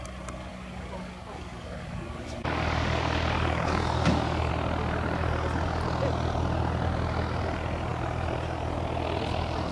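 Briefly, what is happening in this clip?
An engine running steadily at a distance, a low hum under a hiss that sweeps slowly up and down in pitch.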